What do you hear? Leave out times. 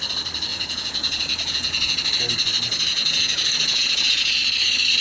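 Live-steam garden-railway locomotive pulling a long rake of small wooden wagons, its exhaust beating in a rapid, even hiss while the wheels rattle on the track, growing steadily louder as the train approaches.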